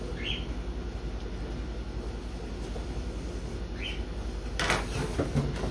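A steady low hum with two short rising chirps, then crackling and rustling of thin plastic laminating film as the covered wing is handled near the end.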